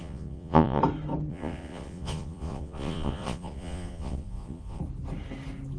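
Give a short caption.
A wall light switch and its wires being worked out of a metal electrical box by a gloved hand.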